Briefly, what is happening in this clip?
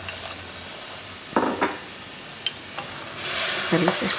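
Spiced okra sizzling in a hot kadai while a slotted nylon spatula stirs, scrapes and knocks against the pan.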